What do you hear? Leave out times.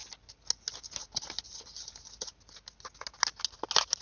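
Thin plastic bags being handled and folded by hand, rustling in irregular bursts with short pauses.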